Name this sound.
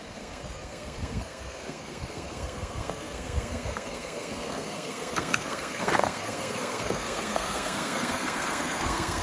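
stream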